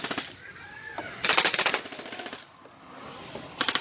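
Airsoft rifles firing rapid full-auto bursts: a short burst at the start, a longer one about one and a half seconds in, and another beginning near the end.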